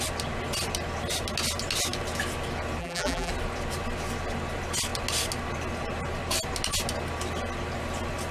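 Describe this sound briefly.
Scattered clicks, taps and short hissy bursts from small craft supplies being handled on a work table, in a few clusters with quiet gaps, over a steady low hum.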